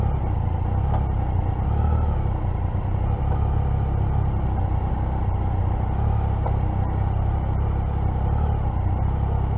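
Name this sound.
motorcycle engine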